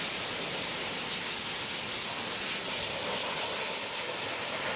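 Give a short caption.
Steam-hauled passenger train passing by: a steady rushing noise of the train running on the rails, with a strong hiss.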